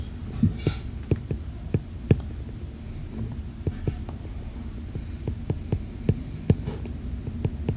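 Stylus tip tapping and stroking on an iPad's glass screen while short strokes are drawn: a run of light, irregular taps, one to three a second, over a low steady room hum.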